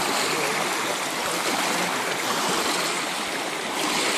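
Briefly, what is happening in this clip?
Steady rushing wash of water: small waves on a choppy lake lapping against the rocky shore, swelling gently a few times.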